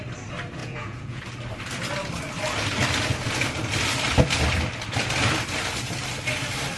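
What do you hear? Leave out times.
A plastic bag crinkling and rustling as frozen chicken wings are handled.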